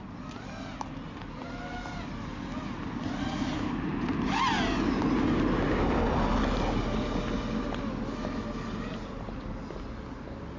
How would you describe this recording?
Recordist: Raimonda Diskaitė, Description: Recorded on a sunny day on Kuverto street. Drone flying around, traffic noises and people walking. Recorded with ZOOM H2N Handy Recorder.